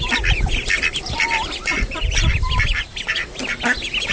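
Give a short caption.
A group of young ducks and geese peeping and calling continuously, a busy chatter with many short quick calls.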